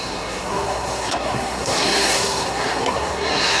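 Lamb sizzling on the hot grill grate inside the closed ceramic kamado dome: a steady hiss, with one sharp metallic click a little over a second in.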